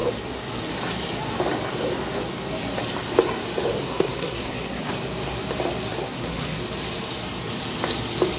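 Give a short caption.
Sliced onions sizzling steadily in hot oil in a nonstick pan, still pale and not yet browned, while a plastic spatula stirs them, with a few sharp knocks of the spatula against the pan.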